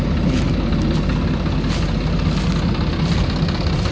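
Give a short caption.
Diesel engines of a farm tractor and a JCB backhoe loader running steadily.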